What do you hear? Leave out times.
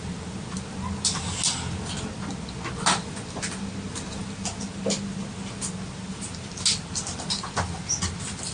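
Handmade mini revolver's steel mechanism being worked by hand.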